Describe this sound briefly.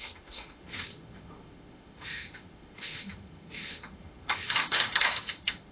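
Hand ratchet wrench cinching down the nut on a bolted clamp that fixes a wooden post to a metal greenhouse hoop.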